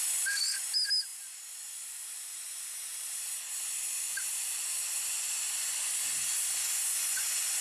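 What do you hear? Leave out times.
Steady steam hiss from a coal-fired 5-inch gauge GWR 61XX live steam locomotive standing in steam.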